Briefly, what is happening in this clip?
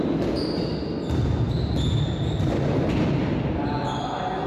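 A basketball bouncing on a gym floor and sneakers squeaking in short chirps as players move, over indistinct shouting and chatter echoing in a large hall.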